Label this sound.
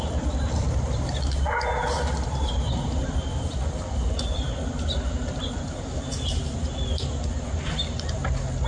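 dog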